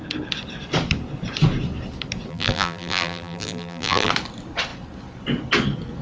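Pen stylus tapping and scratching on a tablet screen during handwriting: faint, irregular clicks and short scrapes, with a denser, louder cluster about four seconds in.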